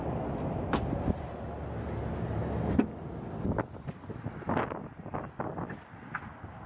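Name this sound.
wind noise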